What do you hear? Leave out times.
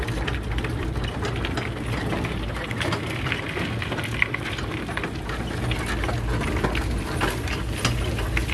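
Progear electric trike with a 36 V front hub motor riding along the trail towing a homemade camper: a steady mechanical whirr and low hum with many small clicks and rattles.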